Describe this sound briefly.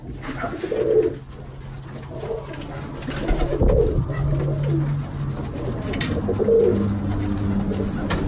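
Birmingham roller pigeons cooing in a loft, many overlapping coos at once, continuously.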